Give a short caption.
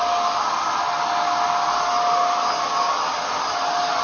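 Buildskill Pro BPS2100 750 W HVLP electric paint sprayer running steadily while spraying paint: a high motor whine over a rush of air.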